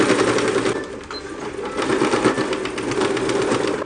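Computerized domestic sewing machine stitching a cushion seam down to the corner with a rapid, even stitch rhythm. It eases off about a second in, picks up again around two seconds, and stops at the end.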